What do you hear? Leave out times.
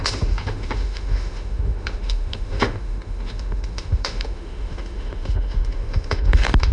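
Corn cob roasting directly on a gas stove burner's low flame: irregular sharp crackles and pops from the kernels over the flame's steady low rush.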